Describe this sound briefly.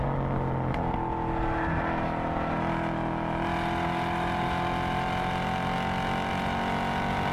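2022 Camaro SS 1LE's LT1 6.2-litre V8, heard from inside the cabin, pulling hard with its pitch rising through the revs.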